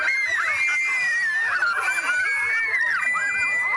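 A crowd of young children shrieking and shouting at once, many high voices overlapping without a break.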